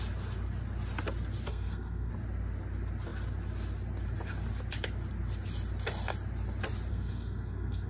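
A sheet of construction paper being folded in half and its crease pressed flat on a wooden desk: faint paper handling with a few sharp ticks and a close pair of clicks, over a steady low hum.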